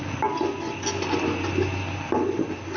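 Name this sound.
wooden spoon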